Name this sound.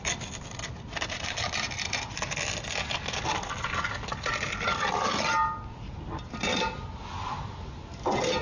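trowel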